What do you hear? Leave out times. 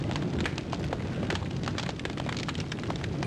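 Vinegar fizzing on baking powder in a homemade paper-cup volcano: a dense, steady crackle of tiny pops over a low rumble.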